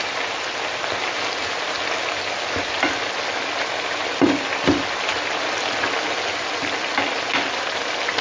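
Sliced potatoes and onions sizzling steadily in hot oil in a frying pan, stirred with a plastic spatula that gives a few light knocks against the pan, mostly in the second half.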